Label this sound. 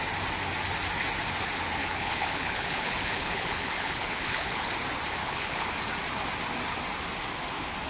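racing bicycles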